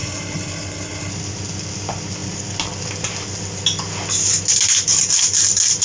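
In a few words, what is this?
frying food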